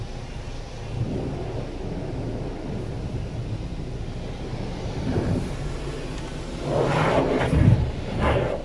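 Car-wash water spray hitting the car, heard from inside the cabin: a steady low rumble with heavier surges of spray about seven and eight seconds in.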